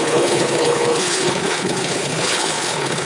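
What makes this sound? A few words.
motorcycle engine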